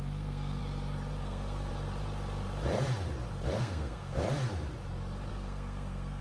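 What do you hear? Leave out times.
Suzuki GSX-S950's inline-four engine idling steadily.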